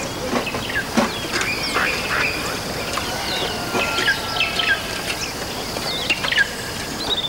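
Several birds calling: short chirps and whistled notes, with a rapid falling trill about seven seconds in, over a steady high buzz.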